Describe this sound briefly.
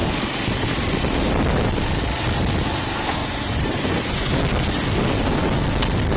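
Kawasaki KLR650's single-cylinder four-stroke engine running while the motorcycle is ridden, with wind buffeting the microphone.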